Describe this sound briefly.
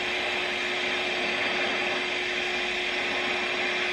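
DC TIG welding arc burning steadily as a bead is run along a metal joint, a constant buzzing hiss over a steady hum.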